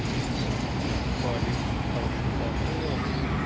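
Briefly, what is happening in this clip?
Steady road traffic noise from cars passing on a busy multi-lane city street.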